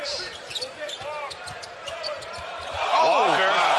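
NBA broadcast game sound: a basketball bouncing on the hardwood and short shoe sounds under arena crowd noise, with a voice coming in and the sound growing louder about three seconds in.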